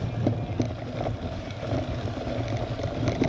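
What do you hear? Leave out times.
Wind buffeting the microphone of a bike-mounted action camera as a cyclocross bike rolls over rough, muddy grass, with frequent short clicks and knocks from the bike rattling over bumps.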